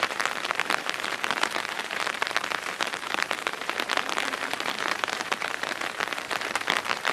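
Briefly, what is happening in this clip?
Steady rain falling, a dense hiss of many small drop ticks.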